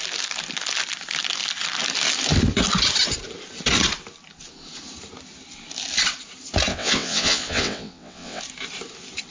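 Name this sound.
plastic wrap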